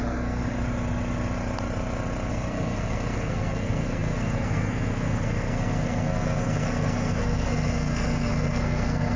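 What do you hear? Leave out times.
Ariens Deluxe 30 two-stage snowblower engine running steadily under load while throwing snow.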